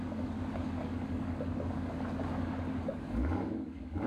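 Ford Mustang GT's 5.0-litre V8 running through an X-pipe exhaust with a loud, steady rumble. About three and a half seconds in, the engine note rises briefly. A short sharp sound comes near the end.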